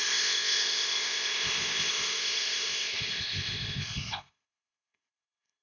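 Makita 18V cordless drill with a 1/8-inch bit drilling a weep hole into a PVC sump pump discharge pipe: a steady motor whine, with a lower rumble joining after about a second and a half as the bit works. The drill winds down and stops about four and a half seconds in, then starts again right at the end.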